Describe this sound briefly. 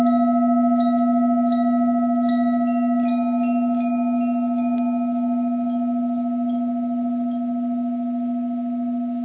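A singing bowl rings with a strong low hum and higher overtones.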